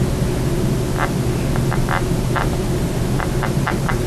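Sharpie marker writing a signature on paper: about ten short, separate scratching strokes from about a second in, over a steady low background hum.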